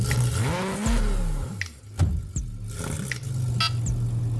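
A car engine rising in pitch and falling back once, over a steady low hum.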